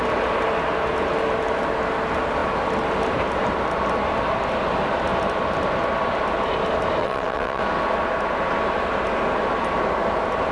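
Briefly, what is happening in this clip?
ČKD ChME3 shunting diesel-electric locomotive with its six-cylinder diesel running as it slowly hauls a string of gondola cars. A steady drone with a held whine on top.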